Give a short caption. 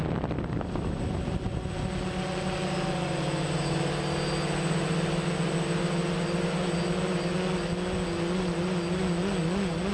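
Multirotor drone's motors and propellers whining steadily, heard from its onboard camera.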